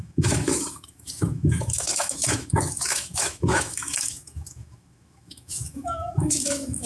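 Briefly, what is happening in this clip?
Slime being kneaded and squeezed by hand as lotion is worked into it: irregular wet squishing with sharp clicking pops.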